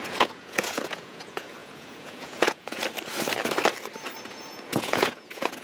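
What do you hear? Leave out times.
Cardboard parts boxes and packaging being handled and shifted inside a shipping carton: rustling and scraping, with many short sharp knocks and taps.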